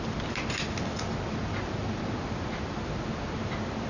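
Four light, sharp clicks in quick succession about half a second to a second in, from fingers handling a paper planner sticker, then only faint room tone.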